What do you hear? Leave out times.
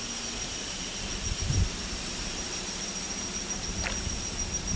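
Steady high-pitched insect call, like a cricket, over quiet outdoor ambience.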